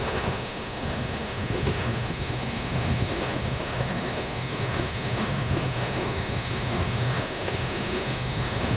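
A small LEGO electric motor and plastic gears whirring steadily as the Klann-linkage walker's legs step, with a constant hiss over it. A sharp click comes about nine seconds in, and the sound cuts off suddenly to a much quieter level.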